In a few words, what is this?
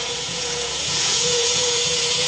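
cutting machine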